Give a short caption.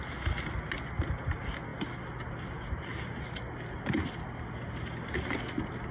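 A dog nosing and tearing at a cardboard box to get at kibble inside: scattered faint crinkles and crackles of cardboard.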